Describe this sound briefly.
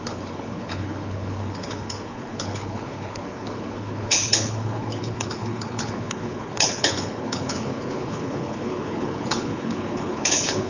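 Allen key and steel screws clicking and clinking against the metal plates of a vacuum laminating press as screws on its upper pressing plate are tightened: scattered sharp metallic clicks at irregular intervals.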